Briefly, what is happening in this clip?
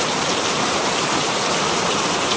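Steady rain falling: an even hiss with scattered faint drop taps.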